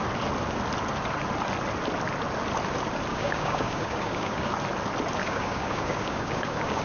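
Steady running-water sound, like a stream or trickle, with faint drips or ticks scattered through it.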